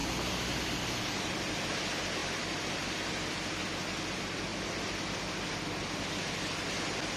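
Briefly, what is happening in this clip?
Steady rush of water: a high-pressure hose jet blasting into a pile of sand in a barge hold, washing it into slurry that churns around a suction pipe's intake.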